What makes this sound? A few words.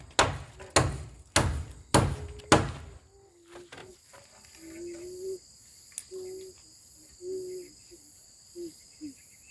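hammer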